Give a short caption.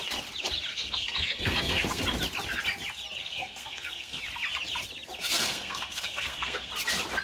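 Backyard chickens clucking as they peck at scattered wheat.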